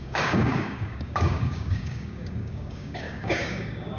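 Badminton rally in a large reverberant hall: a few sharp racket hits on the shuttlecock, the loudest about a third of a second in, another just after a second in, and one more near the end.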